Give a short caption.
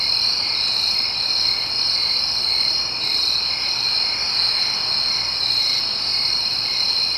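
Crickets chirping at night in a steady high trill.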